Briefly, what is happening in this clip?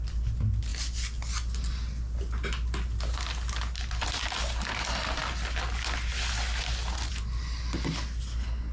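Clear plastic kit bag crinkling and rustling as it is cut open with scissors and the paper decal sheets inside are pulled out and handled.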